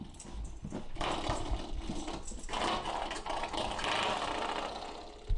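Wall-mounted spring doorstop being batted and pulled by a small dog, twanging and rattling over and over.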